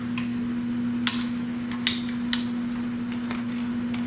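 A steady low electrical hum with several light clicks and taps from a camcorder being handled on a small tripod.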